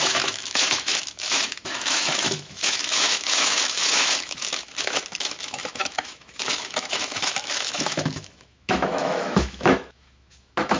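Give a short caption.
Packaging being crumpled and crushed by hand.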